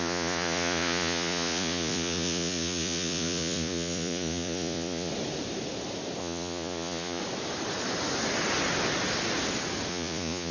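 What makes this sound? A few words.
ocean surf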